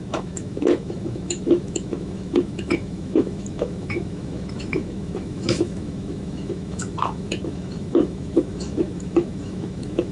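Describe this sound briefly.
A person biting and chewing pieces of baked Punjab clay (mitti).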